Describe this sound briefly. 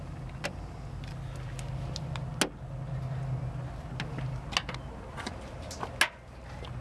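Magnets clicking sharply as they snap onto the 1940 Ford coupe's steel body panels, over a dozen times at irregular intervals, over a low steady rumble.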